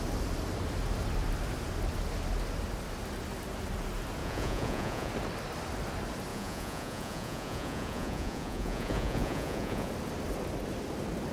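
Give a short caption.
Thunderstorm.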